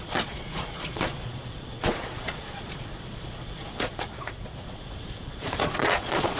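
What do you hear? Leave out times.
A series of sharp cracks or pops.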